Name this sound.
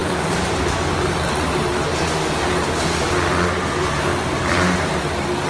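motorcycle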